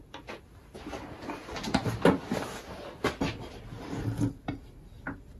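Handling noise on a wooden workbench: a few light clicks, then scraping and rustling with several knocks as a wooden block is laid down and a steel try square is picked up and moved, and a couple of single taps near the end.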